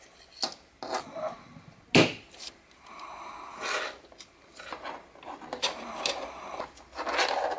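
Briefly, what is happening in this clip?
Plastic packaging bags crinkling as white 120mm ARGB case fans are pulled out of their box and unwrapped.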